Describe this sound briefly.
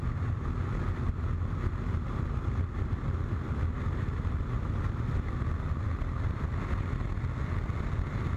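Steady wind rush on the microphone while riding a Honda motorcycle at highway speed, with its engine running evenly underneath.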